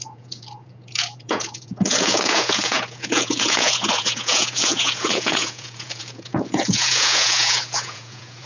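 Clear plastic shrink wrap crinkling and tearing as it is pulled off a box: a quick run of sharp crackles, then a longer rustle near the end.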